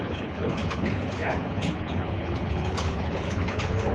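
Stadler tram running along the track, heard from inside the car: a steady low rolling rumble with scattered short clicks and a faint whine that rises slowly in the second half.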